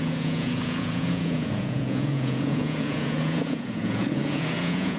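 Nissan Patrol 4x4's engine working under load as it crawls over rough off-road ground, the revs dipping and rising.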